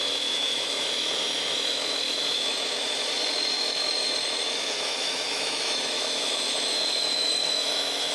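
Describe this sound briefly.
DeWalt DW715 12-inch compound miter saw with an 84-tooth blade running continuously as it cuts slowly down through a thick roll of vinyl wrap. It makes a steady high whine that dips slightly in pitch a few times.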